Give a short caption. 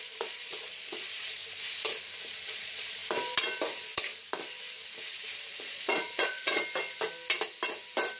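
Sliced onions and whole spices sizzling in hot oil in a metal karahi as they are fried into beresta. A spatula scrapes and knocks against the pan in runs of stirring strokes, and the pan rings briefly at the knocks.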